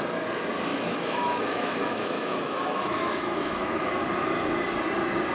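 Steady roaring noise of a busy street-food stall, with faint voices in the background.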